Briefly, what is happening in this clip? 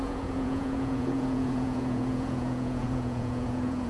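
Boat engine running steadily with a continuous hum.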